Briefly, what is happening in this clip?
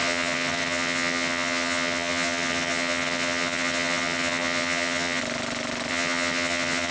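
A motor running steadily with an even hum.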